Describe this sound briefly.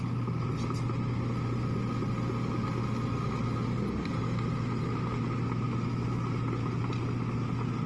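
Diesel engine of a SANY SY55C mini excavator running steadily as the machine moves on its tracks.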